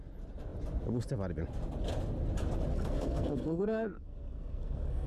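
Motorcycle engine running steadily at low speed under the rider, with a rush of wind and road noise that swells in the middle and drops away about three and a half seconds in.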